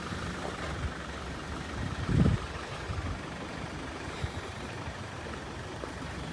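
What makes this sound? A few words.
engine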